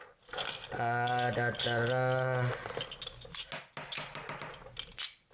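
Snatoms magnetic plastic atom-model balls clicking and clacking as they are handled and snapped together into a methane molecule, a quick run of sharp clicks in the second half. Before the clicks there is a person's long, steady 'uhh'.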